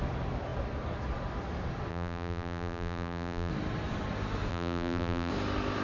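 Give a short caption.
Street traffic: cars driving past with a steady mix of engine and tyre noise.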